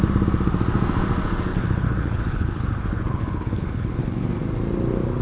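Honda Vario 125 scooter's single-cylinder engine running at low revs as the bike rolls slowly, with a fast, even pulsing.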